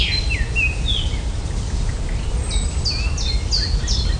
Pyrimont, France - Living forest
Living sound of the forest, with a lot of blackbirds talking between them, a few planes and a few sounds from the nearby village. The forest in this place is an inextricable coppice !